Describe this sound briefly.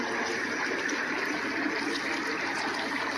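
Steady running and trickling of water in an Intex above-ground pool, most likely the filter return flowing into the pool.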